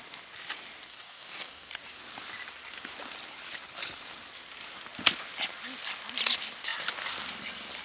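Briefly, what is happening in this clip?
Mountain gorilla feeding: irregular crackling and rustling of leafy stems being pulled and chewed, with scattered sharp snaps.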